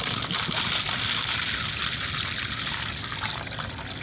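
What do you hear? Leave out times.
Water poured from a plastic bottle into a plastic bowl.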